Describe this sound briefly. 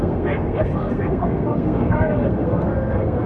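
Distant, overlapping voices of players talking and calling across an open field.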